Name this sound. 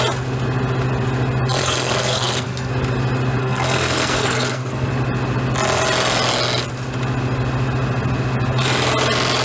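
woodworking machine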